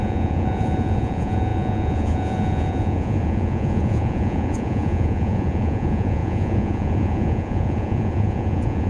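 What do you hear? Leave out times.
Steady, loud low rumble and hiss inside a vehicle cab: the engine running with the heater fan blowing.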